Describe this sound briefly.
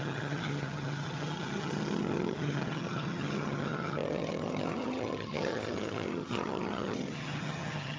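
Supermoto motorcycle engines running and revving on a track as bikes ride past.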